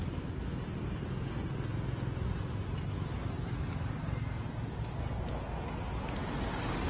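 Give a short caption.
Road traffic: motor vehicles passing one after another, each swelling and fading over a steady low engine rumble, with scattered light clicks.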